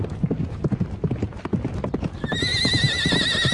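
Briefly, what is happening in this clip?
Horse hooves clip-clopping in a quick steady run.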